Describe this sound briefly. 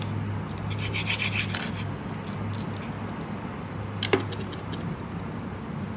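Plastic tube of tofu rubbing and crinkling against a wooden chopping board as hands handle it.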